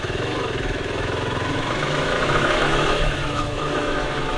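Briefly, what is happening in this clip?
Suzuki Gixxer 155's single-cylinder engine running as the motorcycle pulls away and rides at low speed, its pitch rising and falling with the throttle.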